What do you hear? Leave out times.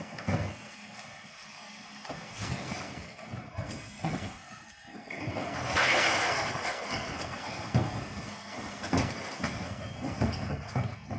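Mercedes Econic refuse truck with a Faun Variopress body running while its Zoeller bin lifters raise and empty wheelie bins of glass, cans and plastic, with bins clattering against the lifters.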